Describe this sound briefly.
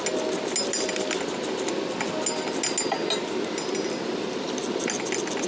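An 8 mm wrench working the U-joint strap bolts at the rear differential yoke as they are loosened: light, irregular metallic clicks and clinks, with a few sharper ticks.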